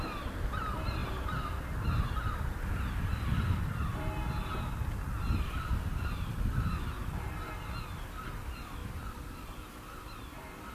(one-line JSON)
{"title": "Bridport, Dorset, UK - church bells", "date": "2013-07-18 12:00:00", "description": "soundwalk with binaurals from south street, through St Mary's church, down towpath towards West Bay including weir and waterwheel at the Brewery and finally the A35 underpass.", "latitude": "50.73", "longitude": "-2.76", "altitude": "6", "timezone": "Europe/London"}